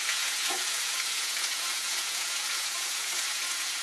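Spice paste of cumin, ginger and green chilli sizzling steadily in hot oil in a non-stick frying pan, stirred with a spatula at first.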